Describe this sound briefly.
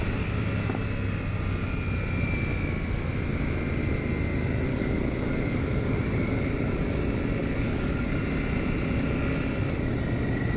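Motorcycles riding in a large group: the Royal Enfield Super Meteor 650's 648 cc parallel-twin engine runs steadily at cruising speed amid the engines of many other Royal Enfields, under a constant rush of road and wind noise. Faint higher engine tones slowly rise and fall as the bikes around it change speed.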